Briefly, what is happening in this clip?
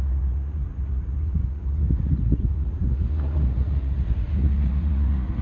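Wind buffeting the microphone in gusts, over the low rumble of traffic on a highway bridge, with now and then a passing vehicle's drone.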